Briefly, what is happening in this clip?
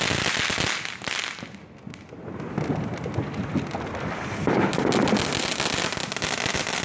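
Firework fountains spraying sparks with dense crackling.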